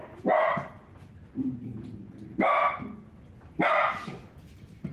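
A dog barking: three loud barks spread over a few seconds.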